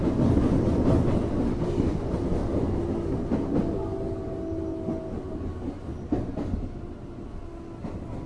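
Running noise heard inside a Tokyo Metro 05 series subway car at the car end: wheels rumbling and clacking on the rails, fading steadily as the train slows. A few brief steady tones come in around the middle.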